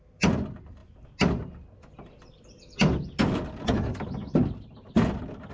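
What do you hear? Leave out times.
Hammer blows on the metal rail of an old jon boat, knocking loose a rusted bolt.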